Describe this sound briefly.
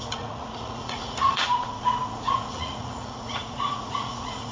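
Metal serving utensils clinking against plates.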